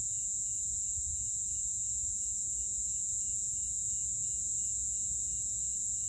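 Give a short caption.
Cicadas singing in a steady, unbroken high-pitched chorus. A low rumble runs beneath it.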